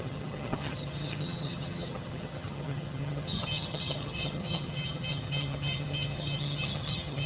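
Small birds calling, faint. Thin high chirps come every half second or so, and a quick run of short repeated notes, about four a second, sounds from a little before halfway to about three-quarters through.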